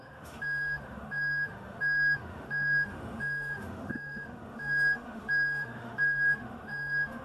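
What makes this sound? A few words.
backup alarm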